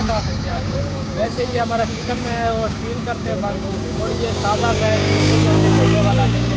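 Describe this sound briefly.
A man talking over road traffic.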